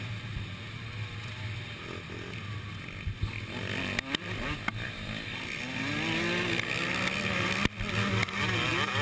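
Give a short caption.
Two-stroke Suzuki RM motocross bike's engine racing under load, its pitch climbing and dropping back again and again as the rider works the throttle and gears, heard from a camera on the bike with wind noise. Other bikes' engines are around it, with occasional sharp knocks from the track.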